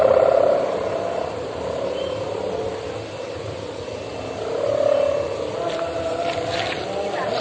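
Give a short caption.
Kite hummer (sendaren) on a 4-metre kite droning in the wind.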